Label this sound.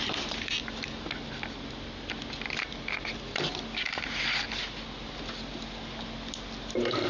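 motor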